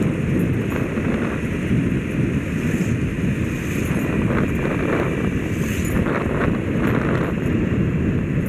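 Wind rumbling on the microphone of a moving motorcycle, mixed with the motorcycle's running engine and road noise, steady throughout.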